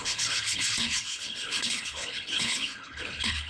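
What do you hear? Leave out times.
A pointed metal tool scraping and chipping at the edge of a hole in an unglazed terracotta clay pot, widening the entrance hole of a budgie breeding pot.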